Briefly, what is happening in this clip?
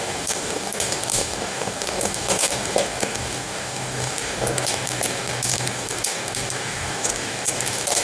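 Small, irregular clicks and taps of a hand handling cardboard jigsaw puzzle pieces and small plastic toy parts on a wooden table.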